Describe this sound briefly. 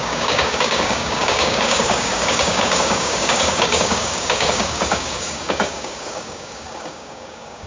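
Five-car Shiokaze limited express, a JR Shikoku 8000 series electric train, passing by, its wheels clattering over the rail joints.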